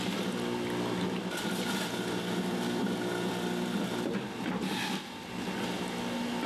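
Centrifugal juicer motor running as broccoli is pushed down the feed chute with the plunger and shredded, a steady motor hum with a few short knocks part way through.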